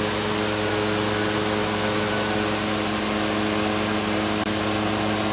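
Steady electrical hum with an even hiss under it. It stops abruptly near the end.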